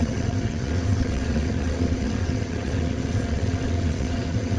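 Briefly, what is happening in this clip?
Steady running drone and road rumble of a small vehicle driving along a paved road, even throughout with no changes in speed.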